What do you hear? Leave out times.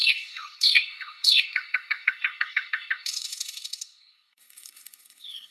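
Birds singing.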